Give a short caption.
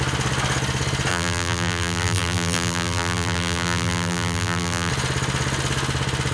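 9.5 hp Kohler single-cylinder gasoline engine on a Woodland Mills HM126 portable bandsaw mill, running steadily while the log is set and clamped rather than sawn. A few short, sharp metal knocks from handling the log and clamp sound over it.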